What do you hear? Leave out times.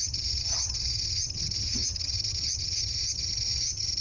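Cicada singing in a tree.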